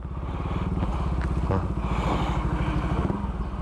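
Motorcycle engine running steadily at low revs, its rapid, even firing pulses close to the microphone.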